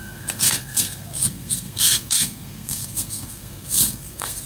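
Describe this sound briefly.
Sheet of A5 paper being folded and its crease smoothed by hand: faint, irregular rustling and crinkling with scattered sharp crackles.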